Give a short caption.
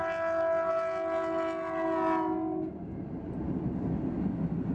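Freight locomotive air horn sounding three blasts, the last the longest and loudest, as the train approaches.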